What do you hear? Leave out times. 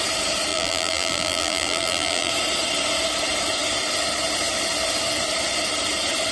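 JCUT CNC router's spindle running at steady high speed while a tapered engraving bit carves a relief into MDF: a steady whine over cutting noise.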